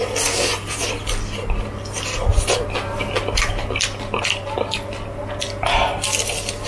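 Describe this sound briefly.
Crisp batter-fried shrimp being chewed, with many irregular crunches, over a steady low hum.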